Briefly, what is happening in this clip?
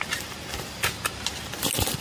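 Hand hoe chopping into loose garden soil, breaking up the ground for a bed.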